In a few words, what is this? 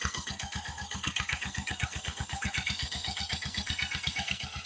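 engine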